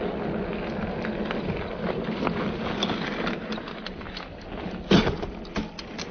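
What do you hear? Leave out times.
Mountain bike ridden over a dirt trail: a steady rush of tyres on dirt and a low rumble.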